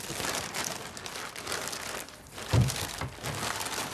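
Plastic shopping bags rustling and crinkling as they are handled and a bottle is packed into them, with a dull thump a little under three seconds in.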